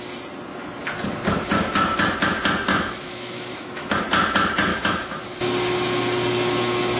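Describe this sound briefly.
A mechanical power hammer pounds red-hot blade steel with rapid, evenly spaced blows.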